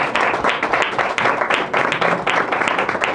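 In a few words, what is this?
applause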